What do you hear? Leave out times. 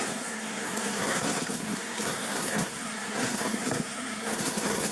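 Vacuum cleaner hose sucking dry macaroni and debris out of a shag rug, the pasta crackling and rattling up the hose in many quick hits.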